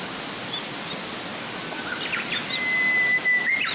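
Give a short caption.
A songbird singing four separate phrases, each a held whistle that breaks into a quick flourish, over a steady background hiss.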